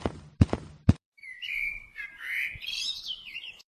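Three sharp knocks about half a second apart, then bird-like chirping with warbling high notes that wander up and down in pitch.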